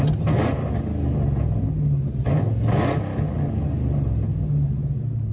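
Ford Mustang 4.6-litre V8 with an aftermarket exhaust, revved in place. The engine rumble rises twice, about half a second in and again around three seconds in, then eases back toward idle near the end.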